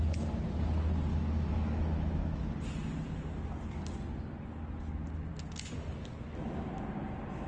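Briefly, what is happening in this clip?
Low, steady rumble of road traffic crossing the bridge overhead, heard from underneath, with a few sharp knocks and clicks from the kayak and fishing tackle.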